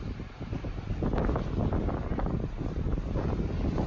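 Strong wind gusting across the microphone: a loud, uneven rumble, heaviest in the low end.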